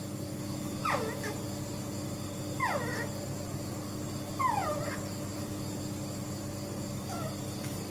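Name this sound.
monkey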